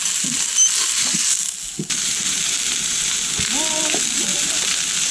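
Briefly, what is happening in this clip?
Meat sizzling as it fries in a frying pan on a camping stove.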